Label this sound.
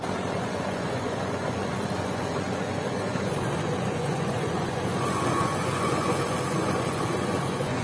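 lathe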